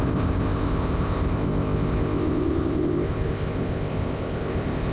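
Motorcycle, likely a Suzuki Raider 150, cruising at steady speed, with its engine hum under a heavy, steady wind rumble on the bike-mounted microphone.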